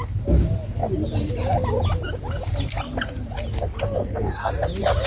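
Soft, quick squeaky calls from a small group of feeding francolins, many short notes overlapping throughout. Scattered light clicks and a low rumble lie underneath, with a couple of thumps near the start.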